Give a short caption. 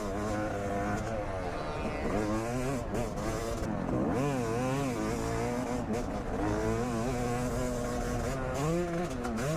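2023 Yamaha YZ250's single-cylinder two-stroke engine, revving hard and backing off over and over, its pitch rising and falling as the bike accelerates, shifts and rolls off around a motocross track.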